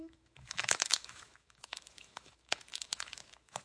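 Glossy slime with a little silly string mixed in, being stretched and squeezed in the hands, giving irregular crackling, squelching pops.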